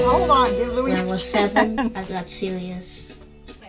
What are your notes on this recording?
Inside the studios at PRI's The World.